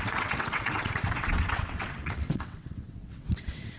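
Audience applause, a dense patter of claps that thins out and fades about two and a half seconds in, with footsteps on the stage.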